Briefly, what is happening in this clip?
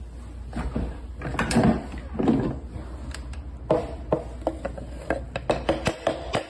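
Kitchenware knocking and clattering as cinnamon, salt and baking powder go into a plastic food-processor jar: scattered knocks.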